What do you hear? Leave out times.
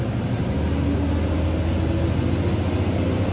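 KiHa 11 diesel railcar's engine running under power as the train gets under way, a steady low drone whose note rises slowly as it picks up speed.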